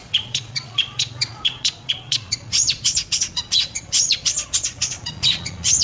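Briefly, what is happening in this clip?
Long-tailed shrike singing.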